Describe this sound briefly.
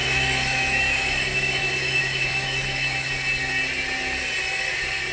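Mini 3-channel RC helicopter's small electric motors and rotors whining steadily at a high pitch as it hovers, the pitch wavering slightly with throttle.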